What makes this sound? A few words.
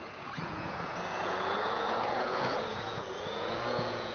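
drone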